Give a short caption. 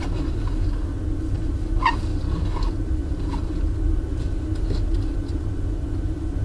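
A steady low hum, with a few faint light clicks and taps as a small diecast toy car on rubber tires is rolled and handled on a tabletop.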